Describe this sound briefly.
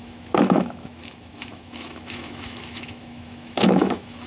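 Broken brick pieces and pebbles clacking against each other as they are set by hand into a bed in a cardboard box, in about seven separate knocks with pauses between.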